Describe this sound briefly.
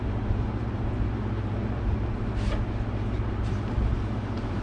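Steady low background hum, with a few soft clicks and rustles of cardboard boxes being opened and a cloth-bagged model horse lifted out.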